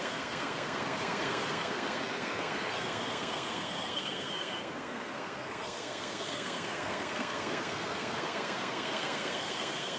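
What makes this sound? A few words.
ocean waves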